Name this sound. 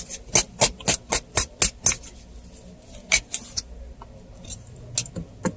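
painting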